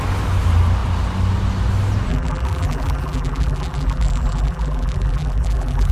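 Low, steady rumble of street traffic, a motor vehicle's engine running, its pitch dropping slightly about four seconds in.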